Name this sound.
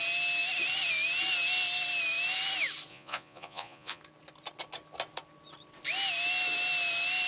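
angle grinder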